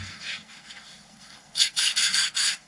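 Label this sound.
spray bottle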